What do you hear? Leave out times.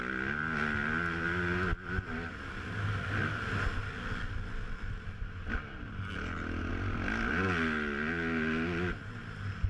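Motocross bike engine revving hard and easing off again and again as the rider accelerates, shifts and brakes around a dirt track, heard from on board the bike.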